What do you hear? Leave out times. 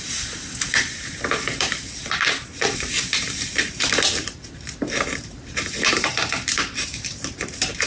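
A paper drink-mix pouch crinkling and being tapped and shaken as its powder is poured into a mug of water: a run of small, irregular crackles and taps.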